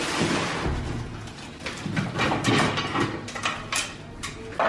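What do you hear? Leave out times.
Rustling and scraping as an artificial Christmas tree's branches are pulled from a cardboard box, with several sharp knocks as its plastic stand pieces are handled.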